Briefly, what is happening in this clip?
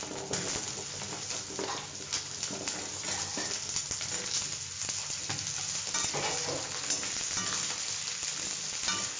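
Chopped pointed gourd (parwal) sizzling steadily in hot oil in a steel wok, with a metal spatula scraping and clicking against the pan as it is stirred.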